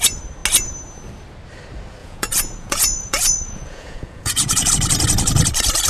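A steel knife being sharpened against a second metal blade: five quick scraping strokes that ring, two near the start and three about halfway through. From about two-thirds of the way in, a fast continuous rasping rub takes over.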